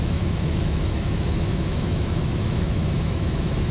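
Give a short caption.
Van's RV light aircraft's piston engine and propeller running steadily on final approach, heard inside the cockpit with wind noise over the canopy.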